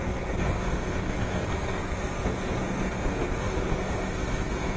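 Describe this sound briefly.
Honda CBR sportbike engine pulling steadily at cruising speed.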